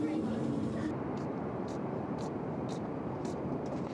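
Steady rumbling noise of street traffic, with faint high ticks about twice a second after the first second.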